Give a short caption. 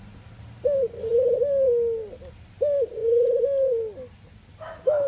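Ringneck dove cooing.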